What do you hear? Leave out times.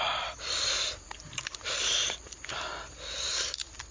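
A roasted duck being torn apart by hand: a run of short ripping and crackling noises from the charred skin and meat, with small sharp clicks in between.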